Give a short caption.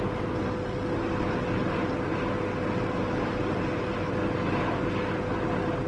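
Steady background hum and hiss with a faint constant tone, unchanging throughout, like a running air-conditioning unit or fan in a small room.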